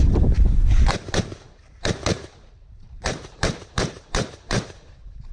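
POF G3 7.62 mm battle rifle firing about nine single shots, each a sharp crack. They come first in quick pairs, then in a steady string of about three shots a second.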